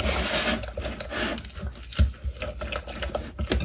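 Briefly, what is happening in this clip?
A white spatula stirring a thick mix of soap, water and ground coffee in a glass Pyrex measuring cup: soft scraping with scattered light clicks and taps against the glass.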